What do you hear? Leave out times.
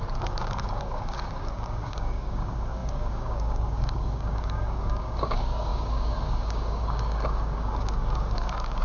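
Car engine and tyres running at low speed, a steady low rumble heard from inside the car's cabin.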